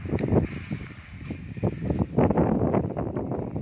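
Wind buffeting the phone's microphone in irregular gusts.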